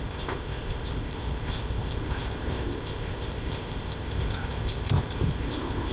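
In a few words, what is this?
watch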